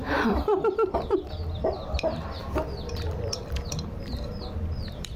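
Chickens clucking, with a run of short high chirps repeating a few times a second and a few sharp clicks.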